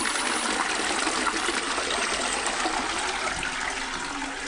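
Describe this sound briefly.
Toilet flushing: water rushes loudly into the bowl and drains.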